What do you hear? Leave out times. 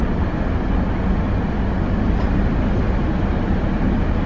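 Idling car engine and heater blower heard from inside the parked cabin: a steady low rumble with a fan-like hiss over it.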